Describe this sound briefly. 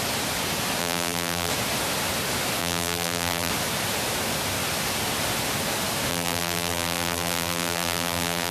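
Steady rushing of flowing river water, an even hiss at an unchanging level.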